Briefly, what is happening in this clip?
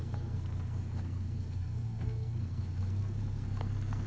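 Plymouth Valiant's 225 slant-six engine running at low speed as the car backs out.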